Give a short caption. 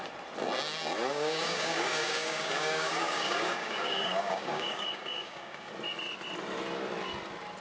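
Several motoball motorcycles running together on the field, their engines revving up and down over one another in constantly shifting pitches.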